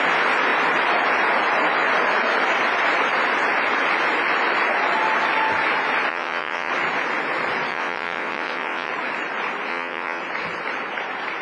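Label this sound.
applause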